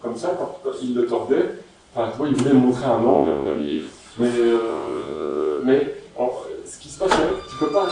Quartier du Biéreau, Ottignies-Louvain-la-Neuve, Belgique - Technical debate
Two persons discussing in the corridors, about something complicate and very technical. I seems it's about three-dimensional printers.